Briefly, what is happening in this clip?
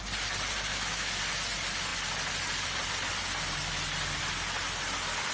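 Gravel pouring from a wheel loader's bucket and sliding down an inclined sifting screen.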